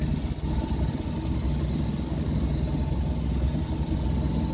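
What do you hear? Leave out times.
Boat engine running under way, a steady low rumble, with wind and water noise.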